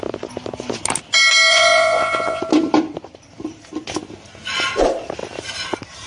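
A bright metallic ring, like a struck bell, that starts suddenly about a second in and fades over about a second and a half. It comes just after a couple of clicks, and a few short knocks follow.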